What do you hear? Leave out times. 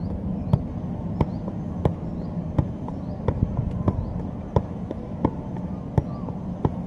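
Soccer ball being juggled on the foot.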